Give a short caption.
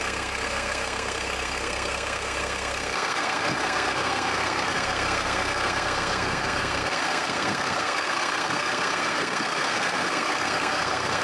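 An engine idling steadily.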